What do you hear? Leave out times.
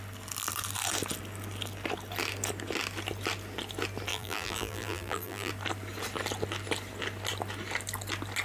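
Close-miked biting and chewing of crunchy pan-fried vegetable dumplings: the crisp fried skins crackle in quick sharp crunches.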